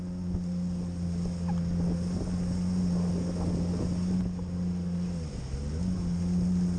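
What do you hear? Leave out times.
Jet ski engine running at steady cruising speed, with water rushing and splashing under the hull and wind on the microphone.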